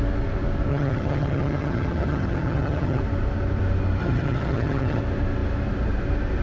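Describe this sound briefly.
Taipei MRT Circular Line medium-capacity train running, heard from inside the front car: a steady low rumble of wheels and running gear with a constant hum.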